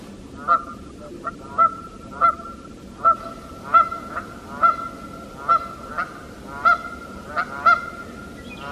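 Canada geese honking again and again, a loud honk roughly every half second to second.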